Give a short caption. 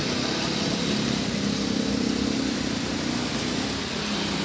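250cc ATV quad bike engines running at low speed as the quads ride past.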